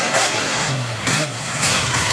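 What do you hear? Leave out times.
Monster truck engines revving hard and loud, pitch repeatedly climbing and falling as the trucks throttle up and back off.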